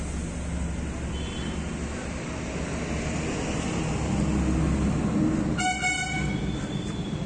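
Steady engine and traffic noise, with one short vehicle horn toot about five and a half seconds in.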